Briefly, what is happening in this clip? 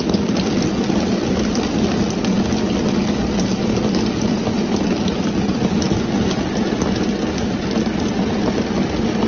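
Rain falling on a car's windscreen and body, heard from inside the car: a steady low rush with scattered sharper taps of drops hitting the glass.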